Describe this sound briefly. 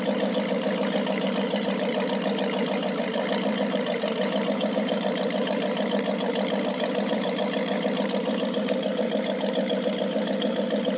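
Volvo Penta V8 inboard engine of a 1981 Donzi speedboat idling steadily, heard with its engine hatch open.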